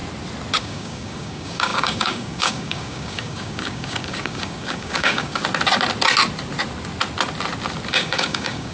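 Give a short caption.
Small Phillips screwdriver clicking and scraping in the corner retaining screws as they are unscrewed from the plastic underside of an Asus Eee PC 1005HA netbook. Scattered clusters of small sharp clicks, separated by quieter pauses.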